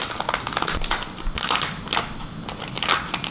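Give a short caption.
A crinkly metallized anti-static bag being opened and handled, giving irregular clusters of sharp crackles with short pauses between them.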